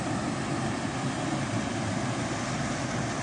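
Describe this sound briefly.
Steady rush of running creek water over rocks.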